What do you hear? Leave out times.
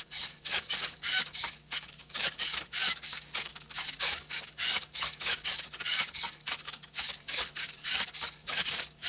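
Lego Mindstorms NXT servo motors whirring through quick short moves as the robot turns and flips a Rubik's Cube.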